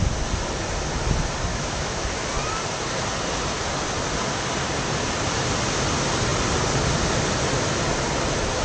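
Ocean surf breaking and washing up the sand and around concrete breakwater blocks: a steady rushing wash that swells a little in the second half.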